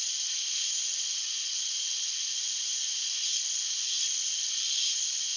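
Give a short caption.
Band saw running and cutting a small wooden knife-handle block, a steady whine.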